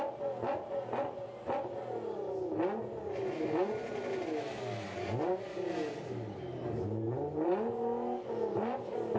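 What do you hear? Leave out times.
Nissan GT-R's twin-turbo V6 revved in place again and again, its pitch rising and falling with each blip, with frequent sharp crackles between revs.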